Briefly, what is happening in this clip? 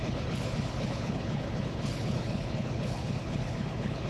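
Pinlong PL-GPFG-1224 flexo printer slotter die cutter running, with a steady, fast, even mechanical clatter as its feeder draws in corrugated board sheets.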